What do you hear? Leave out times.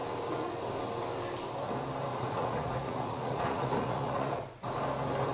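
Soundtrack of a motorboat-ride video heard through room speakers: the boat's engine running steadily under wind and water noise.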